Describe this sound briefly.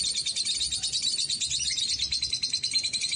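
Caged lovebird chattering in the long, fast, high-pitched trill that keepers call ngekek, a rapid unbroken stream of notes.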